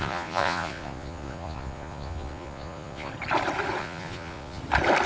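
Shallow pond water splashing and sloshing as a person wades through it, in three short bursts: near the start, a little past halfway, and at the end.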